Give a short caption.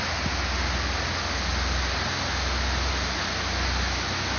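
Wind buffeting the microphone in uneven gusts, over a steady rushing hiss.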